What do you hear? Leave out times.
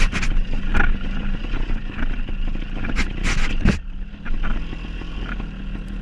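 Dirt bike engine running steadily at low revs while riding slowly over loose rocks, with repeated sharp knocks and clatter.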